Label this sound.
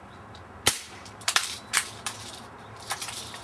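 camera shutter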